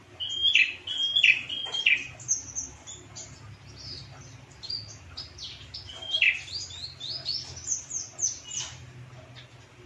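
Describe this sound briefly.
Prenjak (prinia-type songbird) calling in rapid bursts of three to five sharp, loud chips, separated by short pauses and mixed with thinner, higher twitters. This is the natural territorial call that provokes rival prenjak to come in and drive it off, which is why it is used as a lure call.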